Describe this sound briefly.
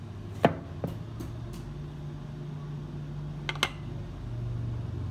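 Kitchen knife cutting tomato wedges against a thick wooden chopping board.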